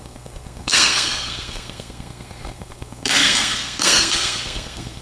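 .22 long rifle single-shot smallbore target rifles firing sighting shots: three sharp cracks, one about a second in and two more in quick succession later, each trailing off in echo.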